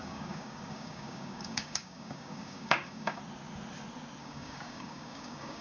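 A plastic pen being handled and laid down on a desk: a few light clicks and taps, two close together about two seconds in and two more around three seconds in, over faint room hiss.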